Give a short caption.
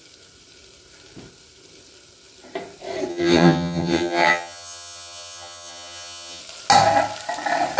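A few loud metal clanks as the aluminium plate lid is handled.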